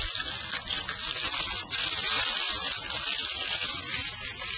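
Clear plastic bag rustling and crinkling as it is handled, an uneven crackly rustle that rises and falls.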